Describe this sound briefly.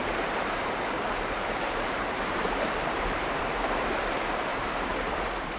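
Steady, unbroken rushing of water.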